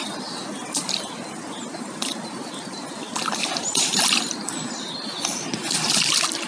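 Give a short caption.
A child splashing in shallow water.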